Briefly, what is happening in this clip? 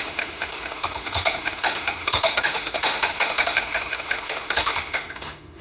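Wire balloon whisk beating mayonnaise by hand in a stainless steel saucepan: a fast, steady ticking of the wires against the pan, as oil is whisked into the thickening egg-yolk emulsion.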